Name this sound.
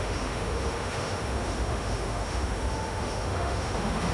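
insect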